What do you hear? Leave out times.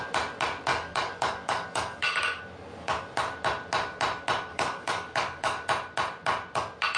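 Blacksmith's hand hammer striking a glowing billet of wrought iron and medium-carbon steel on the anvil, forge welding the two together.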